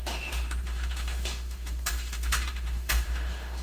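Typing on a computer keyboard: an irregular run of quick key clicks over a steady low hum.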